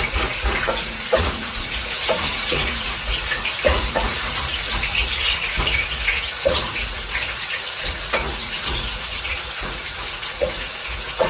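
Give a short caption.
Onions frying in hot oil in a pot, a steady sizzle, stirred with a wooden spoon that knocks lightly against the pot now and then.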